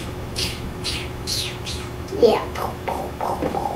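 A child's quiet, indistinct voice murmuring from about halfway through, after a few short soft hissing sounds.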